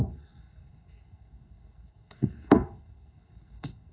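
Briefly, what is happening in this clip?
Scattered light clicks and knocks of small metal fidget spinner parts being handled as buttons are taken off and fitted.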